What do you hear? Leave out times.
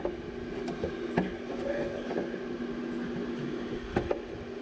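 A steady machine hum with scattered light clicks and taps of tools on metal, ending in two sharp knocks, the loudest sounds.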